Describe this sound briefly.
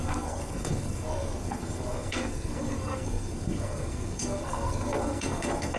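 Oil sizzling as stuffed pastries deep-fry in a kadhai, with a perforated steel skimmer clinking sharply and irregularly against the pan and a steel plate.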